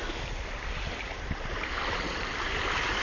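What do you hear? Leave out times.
Small waves washing up onto a sandy beach, with a steady low rumble of wind on the microphone.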